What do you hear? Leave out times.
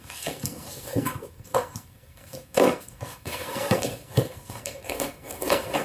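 Shipping box of books being torn open by hand: irregular rips, scrapes and rustles.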